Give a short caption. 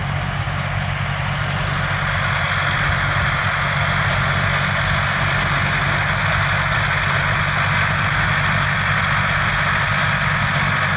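John Deere 6110M tractor's diesel engine running steadily under load, pulling a trailed field sprayer, with a steady hiss above it. It grows gradually louder as the tractor draws nearer.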